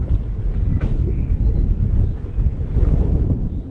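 Wind buffeting the microphone of a helmet or body camera on an electric unicycle moving at about 12 km/h, a heavy fluctuating low rumble, mixed with the rolling of the tyre over the rough dirt trail.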